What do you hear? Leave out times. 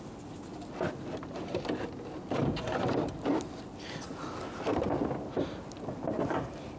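Plastic radiator cooling fan assembly being worked down into place between the radiator, wiring harness and hose, making irregular scraping, rubbing and knocking sounds with scattered clicks.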